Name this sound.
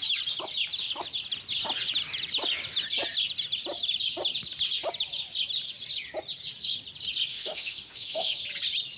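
chicken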